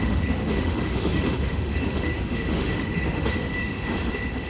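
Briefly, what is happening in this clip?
Freight train cars rolling past: a heavy, steady rumble with the wheels clicking over the rail joints. A steady high tone runs over it throughout.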